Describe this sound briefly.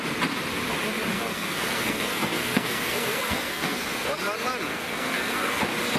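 Passenger train running along the platform, its wheels clicking over the rail joints under a steady rumble of the train moving.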